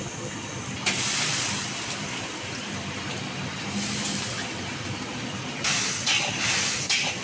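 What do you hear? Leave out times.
A metal spatula scraping and clanking against a large iron kadai as diced potatoes are stirred.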